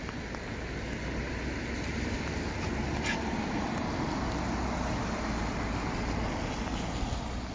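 A car driving past on a wet street, its tyre hiss swelling over a few seconds and then fading, with rain falling throughout.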